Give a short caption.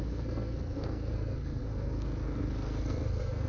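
Motorcycle engine running steadily while riding a dirt track, its note rising and falling a little with the throttle, over a steady rush of wind and road noise.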